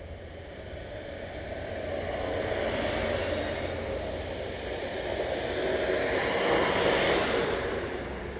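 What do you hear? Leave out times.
Large diesel trucks and a minibus passing close by one after another over a steady low engine idle.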